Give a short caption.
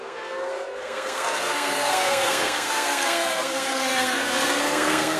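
Historic racing car engines passing at speed, revving up and dropping in pitch with each gear change.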